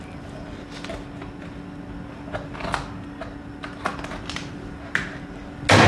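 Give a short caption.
A small cardboard product box being handled and opened by hand: scattered taps, scrapes and paper rustles.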